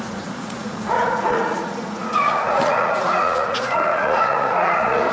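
Dogs barking, one bark running into the next.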